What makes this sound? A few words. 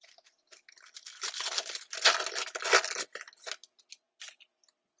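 card pack wrapper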